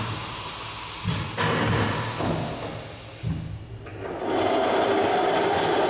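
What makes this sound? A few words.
pallet dispenser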